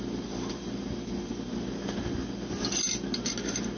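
A few light clinks of metal tweezers and a dime on a glass Pyrex baking dish, the loudest a sharp tap about three seconds in, over a low steady hum.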